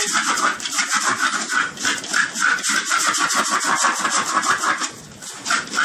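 A small dog digging at a bristle doormat, its claws scrabbling over it in a fast, continuous scratching. The scratching breaks off briefly near the end, then starts again with sharper strokes.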